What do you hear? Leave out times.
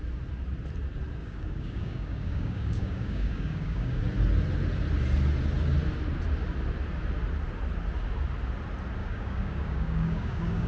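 Motor vehicle traffic passing on a city street.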